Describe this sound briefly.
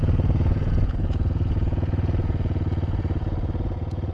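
Honda CRF230F's single-cylinder four-stroke engine running as the bike is ridden.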